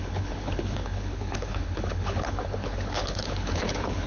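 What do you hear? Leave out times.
A cardboard box being opened by hand: clicks and crackles as the flap is worked loose.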